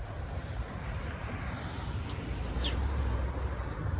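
Outdoor traffic noise: a steady low rumble that swells about three seconds in as a vehicle passes, with a brief high chirp at about the same point.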